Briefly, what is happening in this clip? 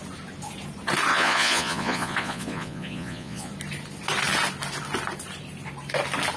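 Potting soil being scooped, scraped and pressed into a plastic plant pot by hand and with a small metal trowel: about five short bursts of scraping and crumbling, over a faint steady low hum.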